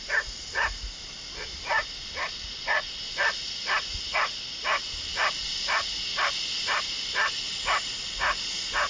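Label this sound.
dog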